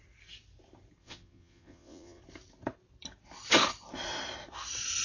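PMK-3 rubber gas mask being pulled on over the head: soft rubbing and small clicks of the rubber and straps, a sharp click near the four-second mark, then a steady hiss for about a second and a half near the end.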